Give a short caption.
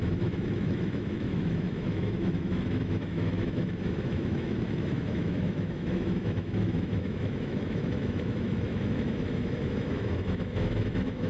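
Harsh noise drone: a recorded track corrupted through a chain of effects pedals (KMA Cirrus, Subdecay Vitruvian Mod, Mastro Valvola LEM, OBNE Dark Star, EHX Stereo Memory Man) into a Boss RC-505 looper, a dense steady rumble with most of its weight low down.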